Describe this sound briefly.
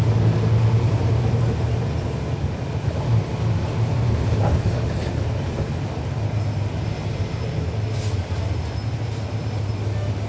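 Cummins ISL9 straight-six diesel of a 2012 NABI 40-foot transit bus, heard from on board, running with a steady low drone.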